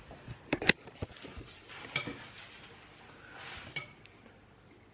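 Spoon and soup bowl clinking and knocking on a table: a few sharp knocks, the loudest just before a second in, and two short ringing clinks near two and four seconds.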